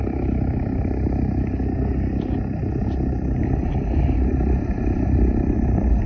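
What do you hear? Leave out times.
Single-engine light aircraft's piston engine and propeller running at low taxi power, growing gradually louder as the plane approaches.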